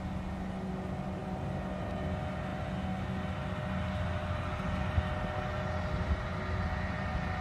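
A John Deere combine's diesel engine running steadily as the machine drives by with its corn head on, a continuous hum with a few held tones. It cuts off suddenly near the end.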